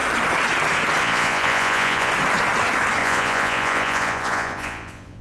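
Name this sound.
applause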